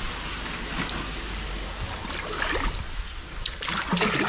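Water splashing and sloshing in irregular surges over a steady low rumble.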